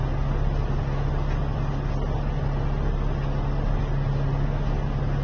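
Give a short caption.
Alexander Dennis Enviro 500 MMC double-decker bus running, heard inside the cabin from the upper deck.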